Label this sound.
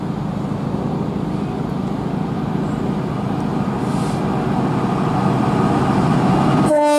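freight train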